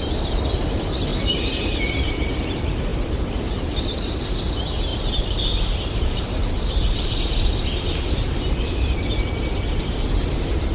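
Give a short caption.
Birds chirping and trilling continuously, several songs overlapping, over a steady low background noise.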